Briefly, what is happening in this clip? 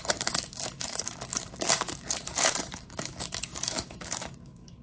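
Foil wrapper of a football trading card pack being torn open and crinkled by hand.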